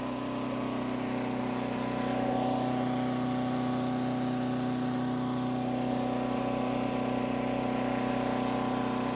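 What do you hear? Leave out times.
Harbor Freight chipper shredder's gas engine running steadily at full speed.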